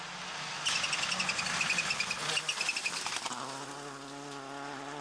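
Subaru Impreza WRC rally car's turbocharged flat-four engine at high revs on a gravel stage. About a second in it turns into a harsh, buzzing rasp for a couple of seconds, then settles into a steadier held note.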